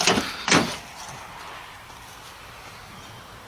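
Pickup truck door being unlatched and opened by its outside handle: two sharp metallic clicks about half a second apart, then quiet background.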